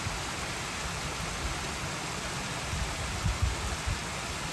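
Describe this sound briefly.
Steady rushing of a waterfall in full flow.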